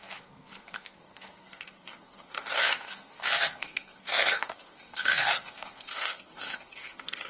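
Paper receipts being cut into thin strips with a hand-held cutting tool. There are faint snips at first, then about six crisp cutting strokes from about two and a half seconds in, roughly one every second.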